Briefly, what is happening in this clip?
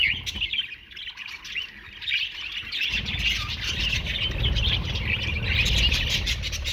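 A flock of budgerigars chattering and chirping continuously, a dense, busy warble of many birds at once.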